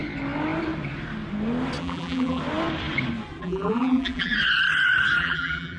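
A car engine revving hard in repeated rising pulses while its tyres squeal as the car slides in circles. A long, steady tyre squeal runs from about four and a half seconds in.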